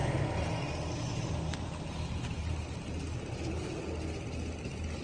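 Engine idling steadily, a low even hum.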